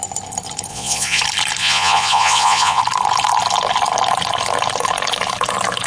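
A dark drink, poured from above in a steady stream, filling a ceramic mug. It swells about a second in and stops shortly before the end.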